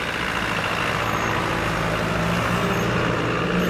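Off-road vehicle engine running steadily under load, getting a little louder and higher in pitch near the end.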